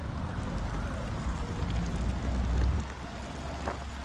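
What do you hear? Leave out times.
Steady noise of a bicycle ride along a wet road in heavy rain, with swells of low rumble and a few sharp clicks.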